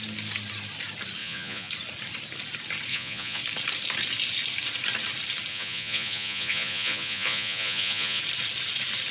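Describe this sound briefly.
Fish steaks deep-frying in hot oil in a wok.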